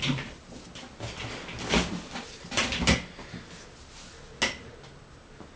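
Household handling noises from a person moving about a small room and sitting down: a handful of separate knocks and clatters with some rustling, and a last sharp knock about four and a half seconds in.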